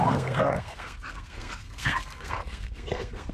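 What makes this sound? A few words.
dog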